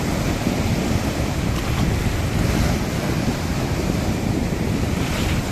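Sea surf: small waves breaking and foam washing over the shallows in a continuous rushing hiss, swelling a little about halfway through and again near the end. Wind buffets the microphone underneath.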